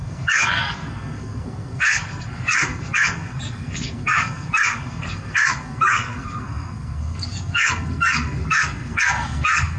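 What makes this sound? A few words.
canid bark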